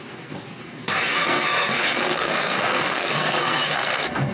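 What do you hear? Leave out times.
A silicone spatula scraping and knocking against a stainless steel mixing bowl as it works through butter and melted chocolate.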